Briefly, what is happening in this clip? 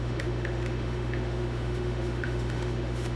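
Small tabletop rock water fountain trickling steadily over a steady low hum.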